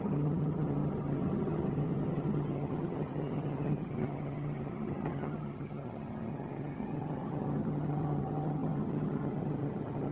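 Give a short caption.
Mercedes-Benz Actros 3341 truck's V6 diesel engine running under load, heard inside the cab as the truck drives.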